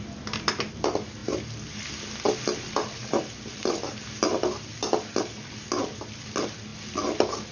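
Chopped shallots sizzling in hot sesame oil in a metal kadai, frying towards golden, as a perforated metal ladle scrapes and stirs them. The scraping strokes start about half a second in and come about two or three a second.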